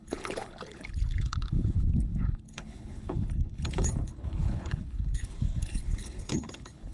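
A largemouth bass being landed and handled aboard a plastic kayak: irregular knocks, rustles and clicks of the fish, rod and line against the hull, with heavier low bumps about one to two seconds in.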